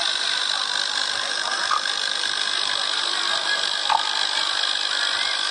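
A loud, steady hissing din, with a few faint, short voice-like calls rising above it now and then.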